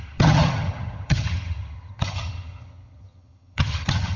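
Gunfire: five single shots at uneven spacing, each a sharp crack followed by a long echoing tail, the last two close together near the end.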